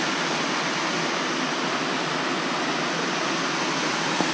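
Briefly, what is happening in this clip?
Steady, even rushing of a woodland waterfall and brook cascading over rock.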